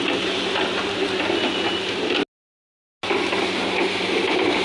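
Automatic puffed-rice (muri) roasting machine running: a dense rustle and crackle of rice grains tumbling in the hot pan and spilling out of the chute, over a faint steady motor hum. The sound breaks off into silence for under a second about two and a half seconds in, then resumes.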